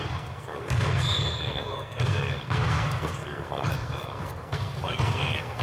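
Basketballs bouncing on a gym floor: irregular dull thuds, roughly one a second, over indistinct background voices.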